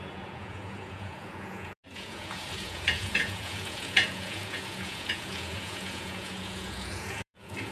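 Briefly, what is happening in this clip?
Chopped onions and green chillies, and later bitter gourd and potato slices, frying on a flat iron tawa, with a spatula stirring and scraping against the pan.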